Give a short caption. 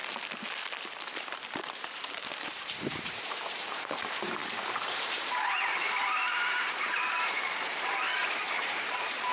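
Steady rain falling on wet tiled ground and puddles, an even hiss.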